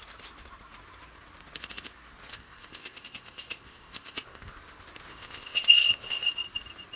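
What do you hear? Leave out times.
Quick metallic taps and clinks from a metal tent peg being set for a tarp guy line.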